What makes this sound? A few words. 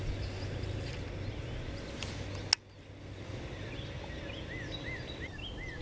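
bird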